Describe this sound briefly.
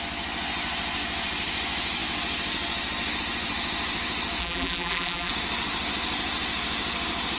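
Large band resaw running and ripping a slab of hard wangkal wood lengthwise: a steady, even machine noise with most of its sound high-pitched.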